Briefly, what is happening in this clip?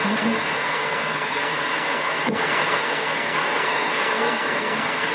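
Bee vacuum's motor running steadily, a continuous even whoosh of suction with no change in speed.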